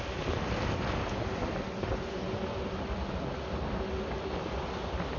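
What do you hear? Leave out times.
Churning water of a moving tugboat's wake rushing steadily, over the constant hum of the tug's engines, with wind buffeting the microphone.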